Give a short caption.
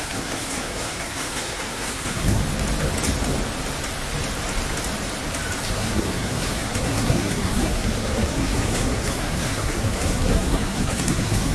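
Heavy rain falling steadily.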